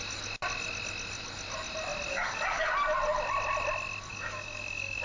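Night ambience of frogs croaking in chorus over a steady, high insect trill, busiest in the middle. The sound briefly cuts out about half a second in.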